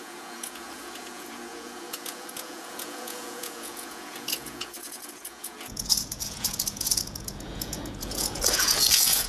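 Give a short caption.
Small thin stainless-steel parts clinking and rattling as they are handled over a steel welding table, with scattered light clicks over a steady hum.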